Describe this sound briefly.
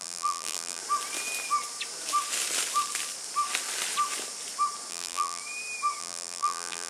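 Northern pygmy-owl singing.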